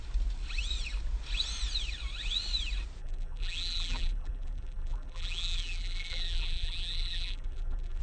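Fly reel whining as its spool turns during a fight with a fish. Its pitch swoops up and down in repeated arcs as the spool speeds up and slows, in several bursts with short gaps, over a steady low rumble.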